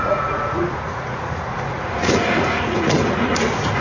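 Cardboard shipping box being handled and opened on a desk: two short, sharp sounds of cardboard and tape a little under a second apart, past the middle.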